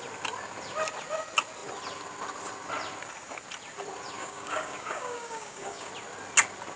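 Close sounds of ripe jackfruit bulbs being pulled from the fibrous core by hand and chewed, with two sharp clicks, one about one and a half seconds in and a louder one near the end. Chickens cluck in the background.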